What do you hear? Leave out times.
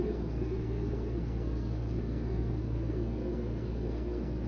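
EMU3000 electric multiple unit standing at the platform with its doors open, its onboard equipment giving a steady low hum mixed with the platform's background din.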